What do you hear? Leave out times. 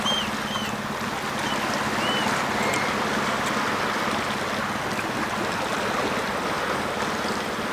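Steady wash of sea water moving among shoreline rocks and rock pools.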